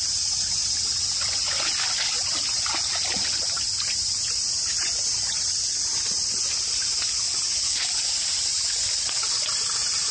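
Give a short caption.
Shallow stream water trickling steadily, with scattered splashes as an Airedale Terrier wades through it.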